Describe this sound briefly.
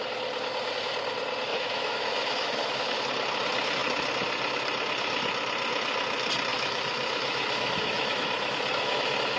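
Zetor 9641 tractor's four-cylinder diesel engine running steadily under load, pulling a four-furrow plough through the soil.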